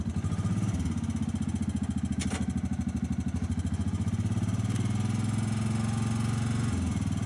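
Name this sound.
utility vehicle engine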